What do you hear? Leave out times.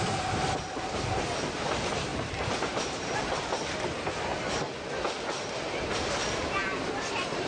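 Narrow-gauge railway carriage running along the track, its wheels clattering on the rails.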